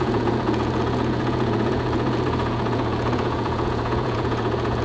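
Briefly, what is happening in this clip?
Film projector running: a steady mechanical whir and clatter over a constant low hum.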